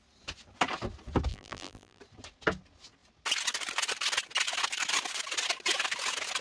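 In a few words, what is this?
balloon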